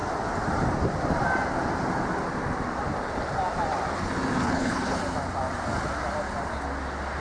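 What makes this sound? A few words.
traffic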